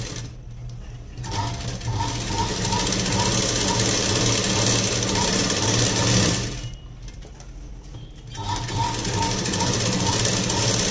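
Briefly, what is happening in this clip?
Domestic sewing machine running as it stitches fabric, with a faint regular tick.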